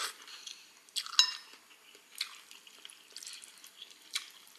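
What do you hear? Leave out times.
Close-miked eating of a bowl of glass-noodle chicken soup.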